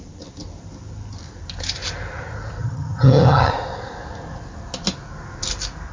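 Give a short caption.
Handful of 50-cent euro coins clicking together lightly as single coins are picked out and handled, a few scattered clinks.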